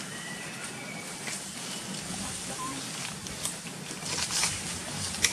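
Dry leaf litter rustling and crackling as long-tailed macaques move around and feed from a plastic tray, with the crackles thicker and louder in the last two seconds. A few faint high chirps sound in the first second or so.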